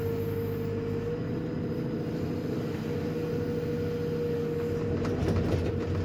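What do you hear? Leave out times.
Hidromek HMK 102S backhoe loader running steadily while the backhoe arm digs, heard from inside the cab.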